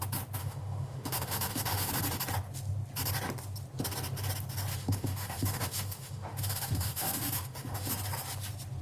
Writing with pencil
draw, drawing, paper, pen, pencil, scribble, scribbling, write, writing